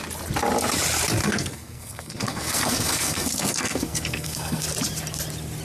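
A boat's engine idling with a steady low hum, under irregular clicks and knocks from a fishing reel being cranked against a hooked bluefish. A louder stretch of knocks and scuffs comes about half a second in.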